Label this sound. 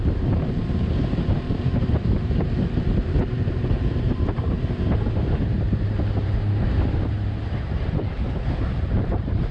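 speedboat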